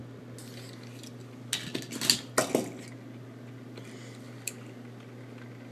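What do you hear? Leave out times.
Light clicks and rustles of die-cast toy cars being handled.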